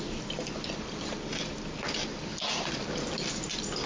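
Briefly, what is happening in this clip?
Eating sounds at a table: forks clicking and scraping on plates and a plastic bowl in short, irregular taps, with chewing mouth sounds.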